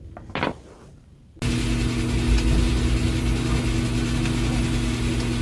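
A faint tap, then about a second and a half in a car engine starts being heard idling steadily, a constant low hum from inside the cabin.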